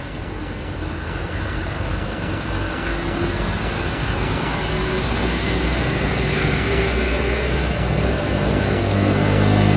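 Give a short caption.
Roadside traffic of motorcycles and medium diesel dump trucks passing in a convoy on a rough road, engines running, with horn toots.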